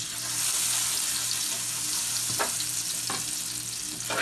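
Butter sizzling and bubbling as it melts into hot oil in a pan. The sizzle swells about half a second in. A couple of short scrapes of a utensil against the pan come partway through and near the end.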